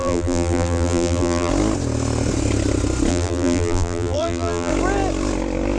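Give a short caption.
Honda 400EX quad's single-cylinder four-stroke engine running under constantly changing throttle, its pitch rising and falling as it is ridden along a dirt trail.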